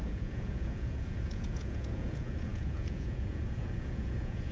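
Steady low rumble and rush of a TGV Atlantique high-speed train running at speed, heard inside the passenger car, with a few faint clicks about one to one and a half seconds in.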